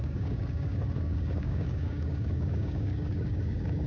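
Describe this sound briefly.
Motorcycle running flat out near its top speed, about 180 to 200 km/h. A steady engine drone is mostly buried under heavy wind rush on the microphone.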